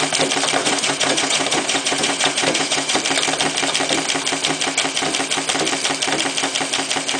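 Clarkson model inverted steam engine running steadily on steam, a fast, even clatter of exhaust beats. The exhaust is piped into the boiler's chimney, which amplifies it.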